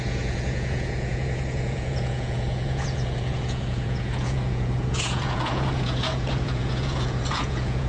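Steady low hum of idling vehicle engines, with a few sharp clicks and crackles in the second half.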